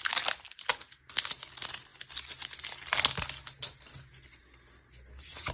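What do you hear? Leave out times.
Foil Magic: The Gathering booster pack wrapper crinkling as it is torn open and handled.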